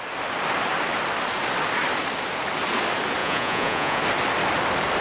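Surf breaking against a rocky reef shore and washing over the rock shelf: a steady rush of waves that swells a little in the second half.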